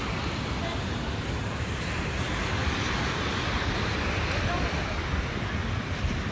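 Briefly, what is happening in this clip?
Wind buffeting the microphone over the gentle wash of small waves breaking on the shore, a steady rumble and hiss with no distinct events.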